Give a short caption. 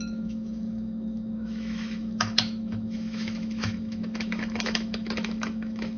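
Dishes and cutlery clinking and knocking in scattered, irregular strikes over a steady hum.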